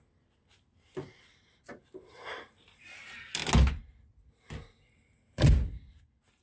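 Truck camper's entry door being handled and shut: a few light clicks and a rustle, then two heavy thuds about two seconds apart, the second the loudest.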